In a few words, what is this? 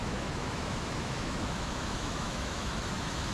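waterfall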